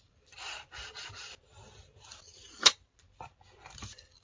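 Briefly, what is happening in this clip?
Paper handled up close: journal pages opened and pressed flat, sticker sheets and cut paper pieces rubbed, scraped and peeled, in many short rustling strokes with brief pauses.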